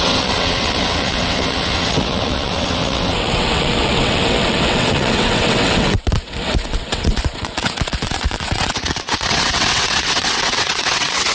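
Ayyan Lemon Tree fireworks fountain (flower pot) spraying sparks with a steady, loud hiss. About six seconds in it breaks into rapid, sharp crackling, then cuts off suddenly near the end as it burns out.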